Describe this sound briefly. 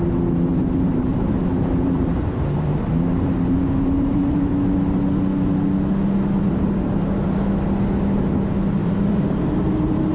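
Sea-Doo personal watercraft engine running steadily on the water, a droning engine note that shifts slightly in pitch over the rush of water and wind.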